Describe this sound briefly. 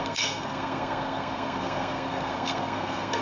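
Scissors snipping basil stems from a potted plant.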